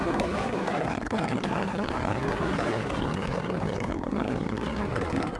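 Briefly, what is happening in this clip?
Wind buffeting the microphone and sled runners hissing over packed snow during a fast toboggan run downhill. The rushing noise stays steady and loud.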